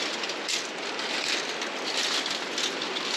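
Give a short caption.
Electric mountain bike rattling and clanking while crossing a narrow swing bridge, with irregular sharp knocks over a steady rushing noise.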